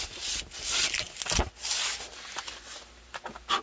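Paper sleeves rustling and sliding as a 78 rpm record is drawn out of an old record album book, with one short knock about one and a half seconds in.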